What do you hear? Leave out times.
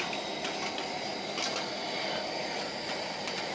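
MSR Simmerlite pressurized stove, converted to burn denatured alcohol, running at full flame under a pot of water with a steady burner hiss.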